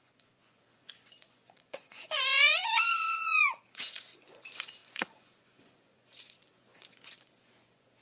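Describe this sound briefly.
Baby fussing.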